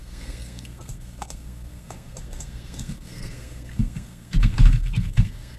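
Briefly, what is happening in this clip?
Scattered computer mouse clicks.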